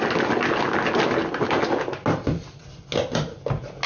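Lidded plastic tub of chopped beetroot and apple being shaken to mix it, the pieces shuffling and rattling inside. About two seconds in the shaking stops and the tub knocks down on a wooden cutting board, followed by a few lighter knocks as it is handled.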